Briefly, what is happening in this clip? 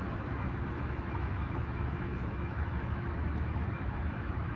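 Steady street ambience: a hiss of distant road traffic over a low, even rumble.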